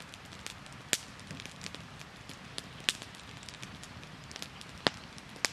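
Wood fire crackling, with irregular sharp pops over a steady hiss; a few pops are much louder than the rest.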